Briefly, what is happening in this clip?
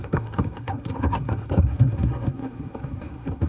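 Old boat carpet and crumbly expanding foam being pulled out and handled: irregular rustling, scraping and crackling with scattered sharp knocks.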